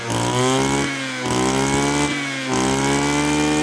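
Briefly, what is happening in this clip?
Mitsubishi TL26 brush cutter's 26 cc two-stroke engine idling.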